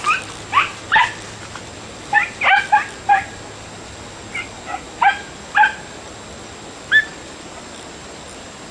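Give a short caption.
A dog yelping in short, high yips, singly or two or three in quick succession.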